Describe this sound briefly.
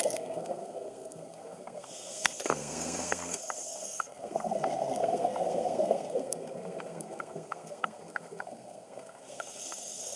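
Scuba diver breathing through a regulator, heard by an underwater camera.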